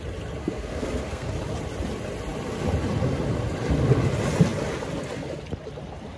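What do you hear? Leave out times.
Small sea waves washing and breaking among shoreline boulders.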